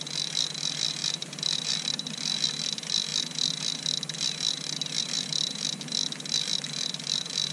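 Steady, evenly pulsing insect chorus from the mangroves, with a low steady hum beneath it.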